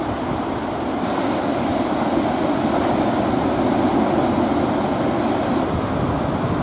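Ocean surf washing and breaking onto a sandy beach, a steady rushing noise, with wind buffeting the microphone.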